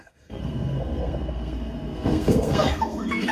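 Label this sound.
laughter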